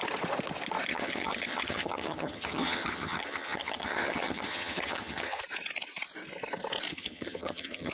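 Gravel bike jolting over a rocky trail: a dense, irregular clatter of knocks and rattles with tyres crunching on stones, heard through the handlebar-mounted camera. It quietens somewhat in the last few seconds.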